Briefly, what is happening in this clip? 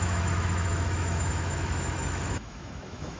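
Passenger ferry under way: a steady low engine drone with rushing water from the wake and wind on the microphone.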